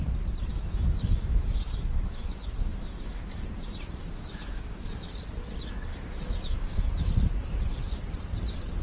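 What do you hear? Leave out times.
Wind rumbling on the microphone, uneven and gusting, with many faint short high chirps scattered through.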